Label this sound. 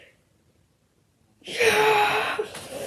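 plastic bag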